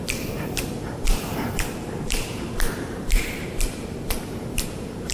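Sharp finger snaps keeping a steady beat, about two a second, louder around the middle.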